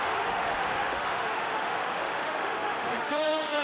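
Large football crowd cheering a goal just scored, a dense, steady wall of noise with no let-up.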